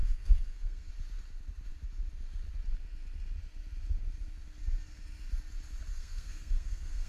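Wind buffeting the microphone of a body-worn action camera during a snowboard run, in gusty low rumbles, over a steady hiss of the snowboard sliding on snow that grows brighter near the end.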